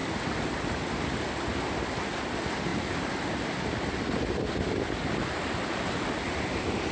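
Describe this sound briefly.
River water rushing through rapids.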